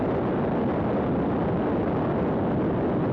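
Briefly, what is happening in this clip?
BMW R1150R motorcycle riding at a steady cruising speed: the flat-twin boxer engine and wind rushing over a handlebar-mounted camera make one loud, even rush that doesn't change.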